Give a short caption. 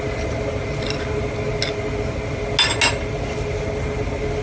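Small metal parts of a micro scraper clicking against each other as they are handled and fitted.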